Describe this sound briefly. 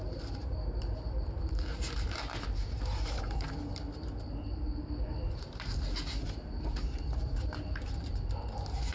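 Paper rustling and pages turning as a CD booklet is handled and leafed through, in clusters of crinkly rustles.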